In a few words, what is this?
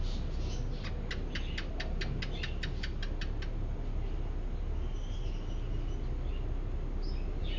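animal call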